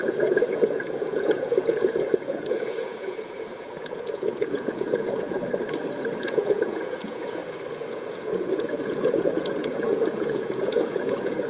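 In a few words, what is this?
scuba regulator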